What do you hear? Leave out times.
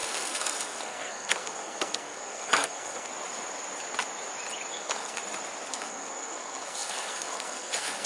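Rustling of dry sugarcane leaves, with scattered snaps and knocks of sugarcane stalks being handled and stacked in a woven bamboo basket, over a steady high-pitched insect buzz.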